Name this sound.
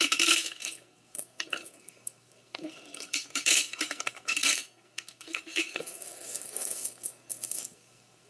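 coins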